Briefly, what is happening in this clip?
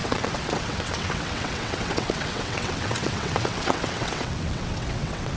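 Steady rain falling on a camp tarp and tent: many separate drops tapping over a constant hiss of rain.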